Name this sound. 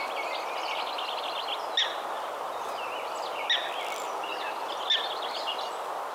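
prairie dog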